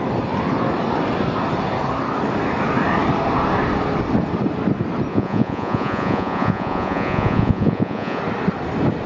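Aircraft engines running: a steady rumble with a higher whine that rises and falls.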